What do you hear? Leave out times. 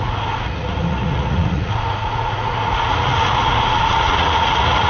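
Yamaha MT-03's 321 cc parallel-twin engine running under way at low speed, mixed with wind rush.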